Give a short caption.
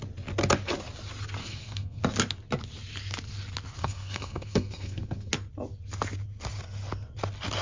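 Fabric scissors cutting through fusible interfacing: a run of irregular sharp snips and short slicing strokes, with the sheet rustling as it is handled.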